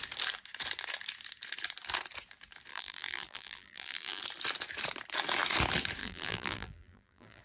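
Foil trading-card pack wrapper crinkling and tearing as the pack is handled and torn open. The crinkling comes in bursts, loudest near the end, and dies away about six and a half seconds in.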